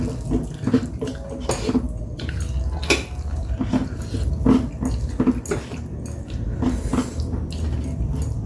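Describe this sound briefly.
Eating by hand from a metal plate: chewing, and fingers mixing and scraping rice and curry against the plate, heard as scattered irregular clicks and taps.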